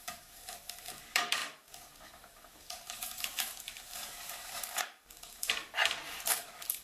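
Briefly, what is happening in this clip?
Chef's knife clicking and scraping against a cutting board in irregular bursts while an onion is peeled.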